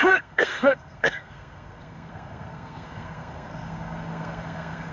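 A person's voice: three short, loud throat-clearing or cough-like bursts in the first second and a half. After them a steady outdoor hiss, with a low hum swelling about three seconds in, like a vehicle on the nearby road.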